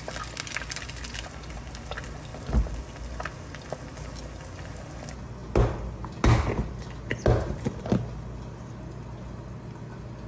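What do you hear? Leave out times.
Kitchen cooking sounds: a run of light clicks and taps from utensils, a stretch of soft hiss.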